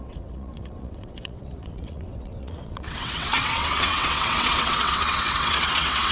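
A few light clicks of handling a cordless drill, then about three seconds in its motor spins up with a short rising whine and runs steadily. The drill has no battery and runs straight off solar panels, turning a threaded rod inside a copper pipe that drives a small propeller.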